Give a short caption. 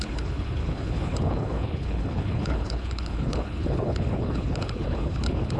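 Wind buffeting the microphone while riding a bicycle: a steady low rumble with many light, irregular clicks throughout.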